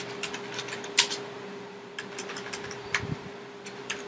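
Computer keyboard typing and mouse clicks: irregular sharp clicks in short runs with a brief pause around the middle, over a steady faint hum.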